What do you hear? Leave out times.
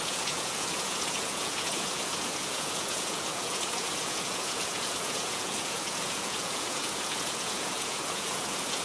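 Steady rain falling on leafy trees, an even hiss of drops on wet leaves.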